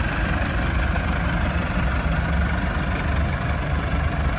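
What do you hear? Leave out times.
Massey Ferguson 385 tractor's four-cylinder diesel engine idling, a steady low drone.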